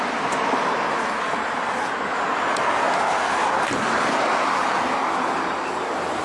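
Nissan S15 Silvia Spec R's turbocharged SR20DET four-cylinder running at a steady idle through its aftermarket exhaust, with a single sharp knock about three and a half seconds in.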